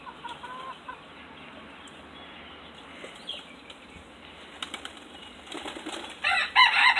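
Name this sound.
rooster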